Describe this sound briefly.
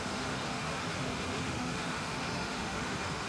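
Jet aircraft noise heard from on board: steady engine and airflow noise with a constant low hum and a higher whine.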